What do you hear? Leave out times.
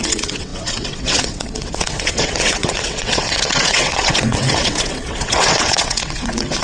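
Plastic packaging crinkling and rustling as it is handled and torn open by hand, irregular, with several louder crackles.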